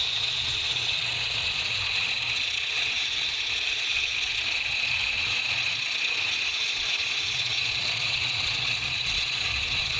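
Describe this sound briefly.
Small DC motor of a homemade miniature walking tractor running steadily, driving the toy wheels through a rubber-band belt and gears, with a high, even whir.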